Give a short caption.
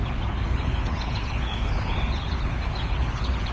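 Outdoor ambience: a steady low wind rumble with many short, scattered bird chirps and calls.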